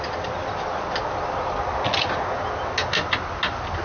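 A few sharp metal clicks, irregularly spaced, in the second half: a hand ratchet wrench being worked on a bolt in a truck frame.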